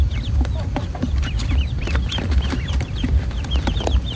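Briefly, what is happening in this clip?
Ducklings peeping: bursts of rapid, high, short chirps that come and go, over a steady low rumble.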